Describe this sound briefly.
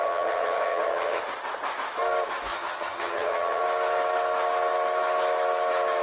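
Steam locomotive chime whistle blowing two long blasts of several tones at once, with a short toot between them, over a steady hiss of steam.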